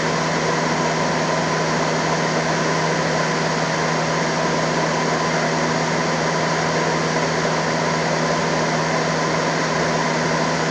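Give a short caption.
Steady mechanical hum over a hiss, with a low drone and a fainter higher tone.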